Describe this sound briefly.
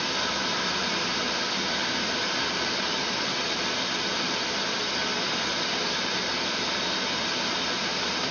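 Countertop blender grinding soaked rice in water.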